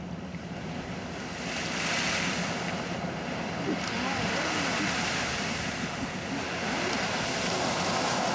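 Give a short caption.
Great Fountain Geyser erupting: a rushing hiss of water and steam bursting from the vent.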